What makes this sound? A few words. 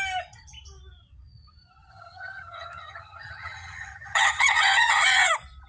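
chicken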